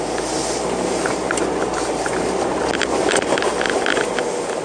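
A car driving slowly, its engine and road noise a steady hum, with scattered sharp clicks and rattles, thickest about three to four seconds in.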